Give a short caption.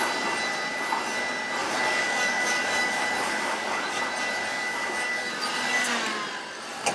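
Steinel hot-air gun running steadily.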